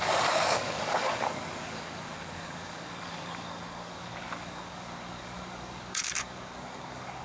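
Camera shutter firing: a short run of clicks about half a second in and another short burst near the end, over a faint steady low hum.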